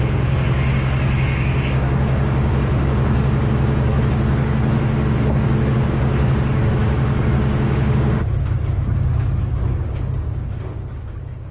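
Vintage Frick sawmill running: a steady engine drone under a loud hiss of the saw. The hiss drops away about eight seconds in, and the drone then fades out.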